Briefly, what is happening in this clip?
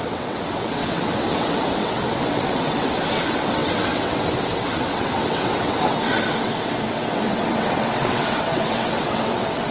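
Metro train pulling into an underground station and slowing to a stop.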